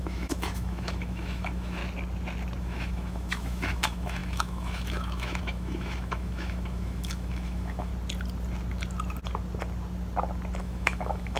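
A person chewing a mouthful of cereal and milk: soft scattered crunches and small mouth clicks over a low steady hum.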